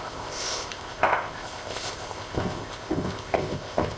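Wooden spatula stirring and scraping in a skillet of hot broth, with a few short knocks against the pan. There is a brief hiss about half a second in and a faint steady hum underneath.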